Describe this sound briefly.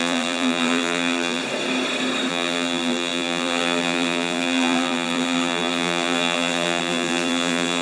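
Blastrac BG-250 electric floor grinder running steadily while it grinds a resin coating off a concrete floor, a loud, even grinding noise over a constant low motor hum.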